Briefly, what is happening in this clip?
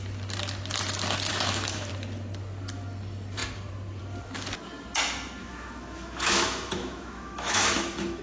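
Plastic bread bag crinkling as slices are pulled out and dropped into a four-slice toaster.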